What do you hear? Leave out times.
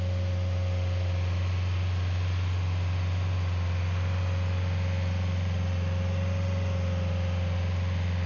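Rayco RG50 stump grinder's engine running steadily at a constant speed, a deep even hum with no change in pace.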